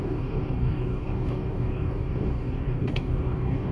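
Steady low cabin hum of a Toyota Avanza Veloz idling with the air conditioning running, with a few faint clicks while the electric side mirror is being moved.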